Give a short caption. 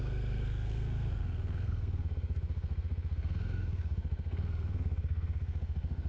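A small Suzuki motorcycle's engine running steadily and loud, heard close up from the bike as it rides slowly over rough grass.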